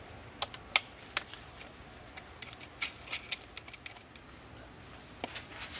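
Scattered light clicks and taps of parts handled at a car's throttle body, as hands work its hoses and fittings loose, over a low steady hum.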